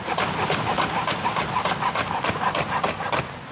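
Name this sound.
knife chopping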